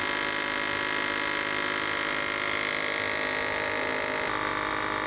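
Electric nebulizer compressor buzzing steadily as it mists saline solution for inhalation. Its tone shifts slightly about four and a half seconds in.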